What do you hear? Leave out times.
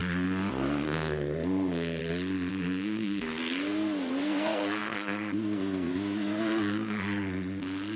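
Kawasaki motocross bike's engine revving hard through a lap of a dirt track.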